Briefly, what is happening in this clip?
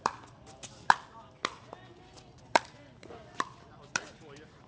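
Pickleball paddles striking a hard plastic ball in a fast rally.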